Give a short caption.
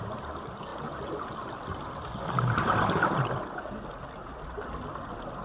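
Scuba diver breathing through a regulator underwater.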